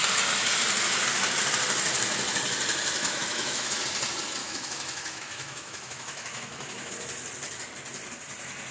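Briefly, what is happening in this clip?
Model trains running on the layout: a steady hissing, rushing noise of wheels and motors on the track.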